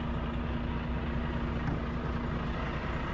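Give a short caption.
Heavy lorry diesel engine idling steadily close by, with a small click or two.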